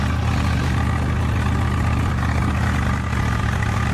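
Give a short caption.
Steady engine idle like a tractor's diesel, low and even, with no revving. It does not change when the picture cuts or the toys move, so it is an added engine sound, not the toys' small electric motors.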